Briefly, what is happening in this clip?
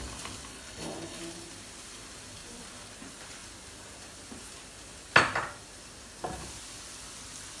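Food sizzling in a hot frying pan.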